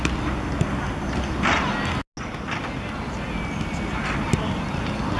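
A penalty kick on an artificial-turf pitch: the ball is struck with a sharp thud, then players break into loud shouting and cheering as it goes in.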